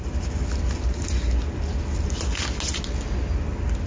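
Paper-backed tape being peeled and crinkled off a thin stainless-steel compressor reed valve: a few short crackles and ticks, over a low steady rumble.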